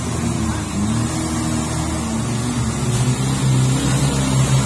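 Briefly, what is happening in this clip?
Suzuki Jimny 4x4's engine running at low revs as it crawls along a dirt track, its pitch wavering a little.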